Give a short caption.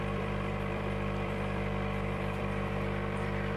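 Steady low electrical hum of an aquarium air pump driving the tank's sponge filters and airstone: an even buzz with a stack of overtones that does not change.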